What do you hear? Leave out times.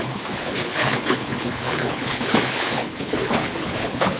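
Footsteps and shuffling of a small group of people on a wooden floor: scattered light knocks and clicks over a soft hiss.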